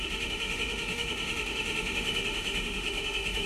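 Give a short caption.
Starter motor cranking the Dodge's 318 V8, a steady whine with rapid even pulsing, as the truck is jump-wired to start after sitting ten years.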